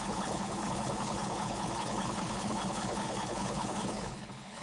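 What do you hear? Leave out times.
Cordless drill spinning a threaded rod that turns the wooden gears of a homemade table-saw tilt mechanism. The gear mesh is loud and noisy because the teeth bump where they are not yet trued.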